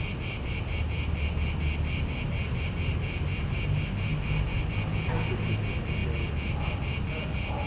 Athens, Greece - Strefi Hill
I sat on a wall lining one of the paths to the top of Strefi Hill and pressed record. The sound of people talking, a flute?, dogs barking, but most prominently an unusual sounding bird.
Athina, Greece